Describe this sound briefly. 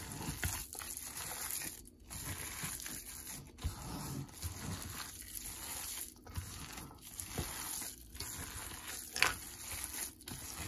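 A gloved hand kneading and squeezing minced pork with chopped vegetables in a stainless steel bowl: an irregular run of soft squishing and crinkling, with a few sharper taps.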